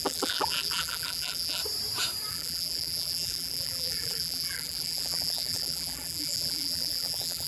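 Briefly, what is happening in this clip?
Outdoor insect chorus: a steady high-pitched buzzing that pulses in a regular rhythm, with a fainter even higher hiss and occasional short falling chirps.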